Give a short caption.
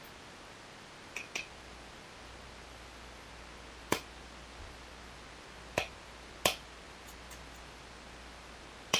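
Sharp clicking taps of a knapping tool on a piece of Rainy Buttes stone.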